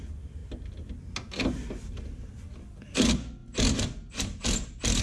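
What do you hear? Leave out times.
Power ratchet running in short bursts, backing out the bolts that hold the factory rear sway bar's mounts to the axle.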